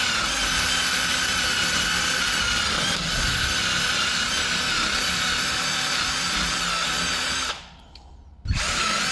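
Compact cordless power tool with a hub-cleaning bit spinning against the rusty steel face of a BMW wheel hub, scouring off rust before a new brake disc is seated. It runs with a steady high-pitched whine, stops for about a second near seven and a half seconds in, then starts up again.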